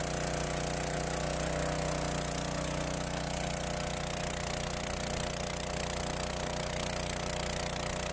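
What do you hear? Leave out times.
Engine-driven motor pump running steadily, pumping water through an injector mixer whose suction hose draws in drilling-fluid polymer from a bucket.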